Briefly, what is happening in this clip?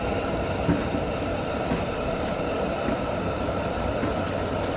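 Gas stove burner running with a blue flame under a large pot: a steady rushing noise with a few faint ticks.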